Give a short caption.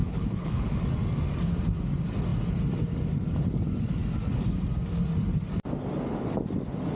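Jeep Wrangler JK driving off-road, with its engine running steadily under a heavy rumble of tyre and road noise.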